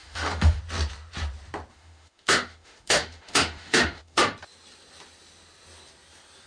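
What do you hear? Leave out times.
Hand staple gun firing over and over, sharp snaps in quick runs of several, fastening mineral-wool insulation batts to wooden wall studs. Between the runs there is soft rustling and a few dull knocks as the batts are pressed into place.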